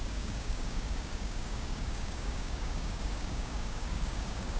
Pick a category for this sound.
Soundscapes > Nature